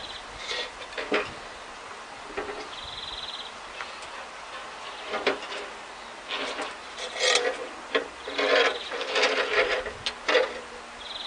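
Hand tools working on the metal hub of a rotary drum mower as it is dismantled: scattered clinks, knocks, scrapes and rattles, busiest in the second half. A short high trill repeats three times in the background, every few seconds.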